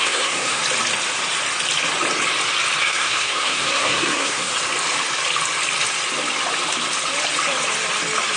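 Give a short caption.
Steady running, trickling water.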